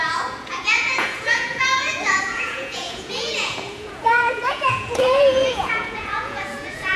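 A young child speaking lines into a microphone in short phrases with brief pauses. The words are unclear.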